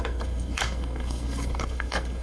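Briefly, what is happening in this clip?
Sharp, irregular plastic clicks and snaps of a small transformable robot toy's joints and panels being turned and locked by hand.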